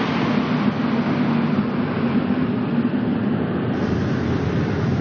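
Formation of eight F-16 Fighting Falcon fighter jets flying over, a loud steady jet roar.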